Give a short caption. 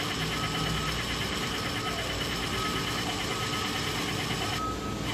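Electric valve actuator's motor and gear train running steadily as it drives the shaft round toward its full counterclockwise (open) position.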